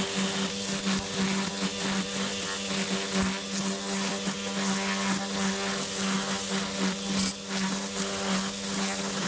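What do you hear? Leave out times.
Battery-powered Makita string trimmer running at a steady speed, its line crackling as it cuts through grass.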